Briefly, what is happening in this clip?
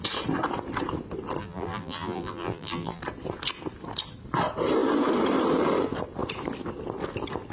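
Close-miked person eating snail noodles (luosifen).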